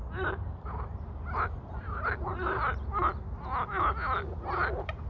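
A chorus of frogs calling from a pond: short croaking calls from several frogs, overlapping and following each other about twice a second.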